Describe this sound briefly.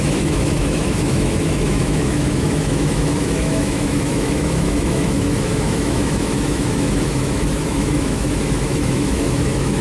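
Large commercial bread-dough mixer running steadily, its motor and turning bowl making a constant low mechanical drone as the dough hook works a big batch of dough.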